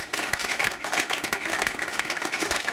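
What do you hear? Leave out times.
Audience applauding.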